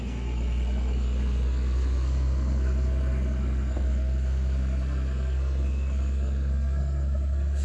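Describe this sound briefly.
City bus engine running as the bus pulls away.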